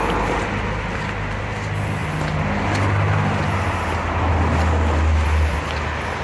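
A car engine running nearby out of sight, its low hum swelling twice as it passes, with a few faint footsteps on cobblestones.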